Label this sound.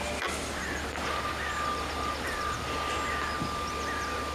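ambience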